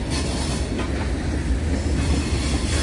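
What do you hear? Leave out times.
Loaded freight cars (tank cars and covered hoppers) rolling past close by, their steel wheels rumbling steadily on the rails. High-pitched wheel squeal on the curve comes and goes.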